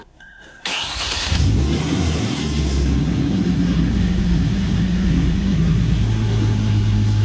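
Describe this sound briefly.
Hyundai Genesis Coupe 3.8 V6 breathing through a CNT Racing V3 cat-back exhaust with quad tips.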